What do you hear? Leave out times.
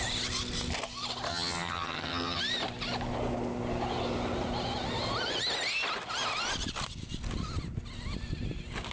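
Traxxas Slash 2WD radio-controlled trucks running on a dirt track: their motors whine, rising and falling in pitch as they rev and let off, over a haze of tyre and dirt noise.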